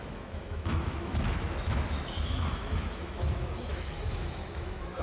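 Basketball bouncing on a wooden gym floor as it is dribbled, with repeated low thuds, mixed with short high-pitched squeaks of players' sneakers on the court.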